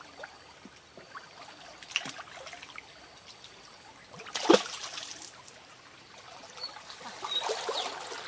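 Water splashing and sloshing as legs wade through a shallow stream, with one louder, sudden sound near the middle and busier splashing toward the end.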